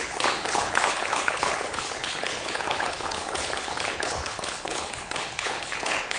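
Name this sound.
applause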